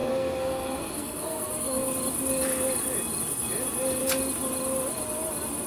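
Crickets chirring in a continuous high-pitched buzz, which sets in about a second in. Under it runs a mid-pitched hum that wavers and breaks off every second or so, with a few faint clicks.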